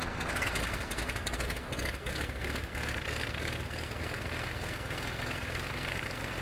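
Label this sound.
airplane engine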